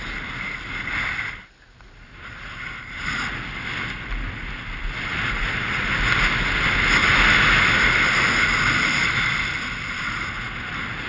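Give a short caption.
Skis hissing and scraping over packed snow on a fast downhill run, mixed with wind rushing over the microphone.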